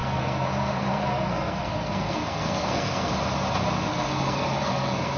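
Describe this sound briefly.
Homemade bandsaw mill running steadily, its engine and blade sawing through a large spruce log.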